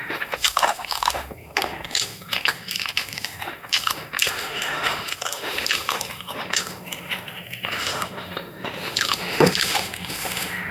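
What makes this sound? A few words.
chewing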